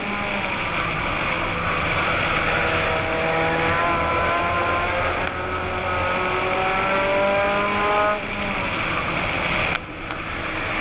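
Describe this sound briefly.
Race car's engine heard from inside the car under hard acceleration, lap after lap.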